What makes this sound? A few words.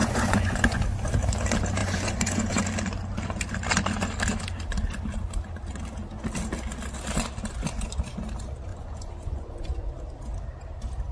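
wagon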